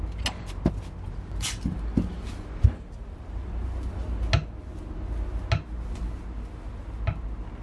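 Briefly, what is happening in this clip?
Scattered metal clicks and clinks as the steel blades of a pair of loppers are fitted together and the pivot nut is tightened with an open-end wrench, over a low steady hum.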